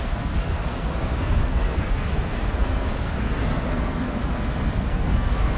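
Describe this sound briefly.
Busy city street ambience: a steady low rumble of traffic with faint voices mixed in.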